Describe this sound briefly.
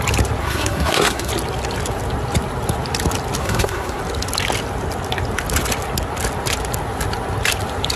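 Stream water rushing and sloshing around a keep bucket full of live fish.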